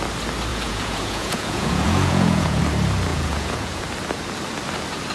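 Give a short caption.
Steady rushing of floodwater and rain.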